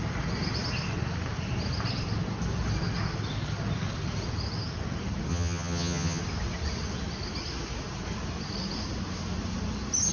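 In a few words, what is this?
outdoor ambience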